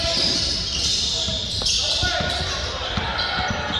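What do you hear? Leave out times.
Pickup basketball game on a hardwood gym floor: a basketball bouncing and thudding on the court amid players' and spectators' voices calling out, all echoing in the large gym.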